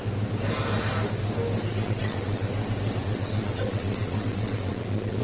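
A steady low hum, with a brief faint voice about half a second in.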